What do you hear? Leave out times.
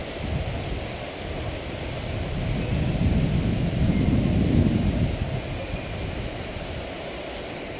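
Wind buffeting a small action-camera microphone.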